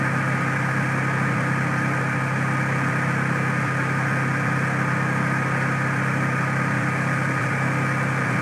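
Steady low background hum with a faint thin high tone over it, unchanging: the recording's noise floor.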